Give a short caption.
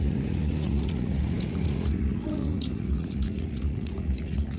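Wind rumbling on the microphone, with scattered sharp clicks and crackles of a child chewing cooked water snake.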